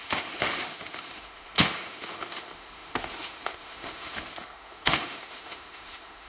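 Leafy plant stems being harvested by hand from dense undergrowth: a handful of sharp snaps, the loudest about two seconds in and again about five seconds in, amid rustling leaves.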